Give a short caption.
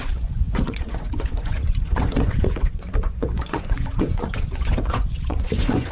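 Small waves lapping against a fishing boat's hull and wind on the microphone, a steady low rumble with many light knocks and clicks scattered through it.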